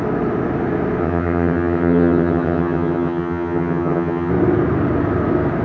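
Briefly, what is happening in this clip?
Several diesel freight locomotives running together, a steady low engine rumble and hum that slowly grows louder as they draw nearer.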